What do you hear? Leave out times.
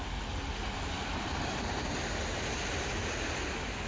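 Wind buffeting the microphone, a fluctuating low rumble, over a steady wash of outdoor noise.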